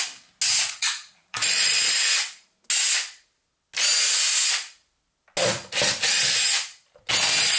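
Cordless power screwdriver running in short bursts, stopping and starting about nine times, backing screws out.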